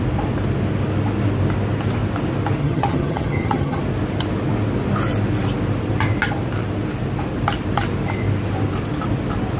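Steel spoon stirring a thick flour-and-water paste in a steel bowl, scraping and clinking against the bowl again and again, with a couple of sharper clinks about six seconds in. A steady low hum runs underneath.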